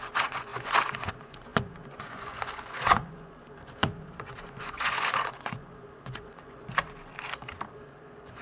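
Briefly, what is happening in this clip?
Foil-wrapped trading card packs rustling and crinkling as they are lifted out of a cardboard box and stacked, with a few sharp taps as packs are set down on the table.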